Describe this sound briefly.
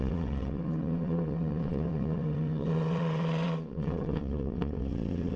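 Exhaust of a 2018 Camaro SS's 6.2-litre LT1 V8 with long-tube headers and an MBRP axle-back, heard at the tailpipes while driving.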